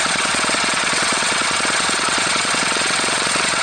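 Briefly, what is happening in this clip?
OS FS-48 Surpass four-stroke glow engine turning a Xoar 12x6 propeller at high speed.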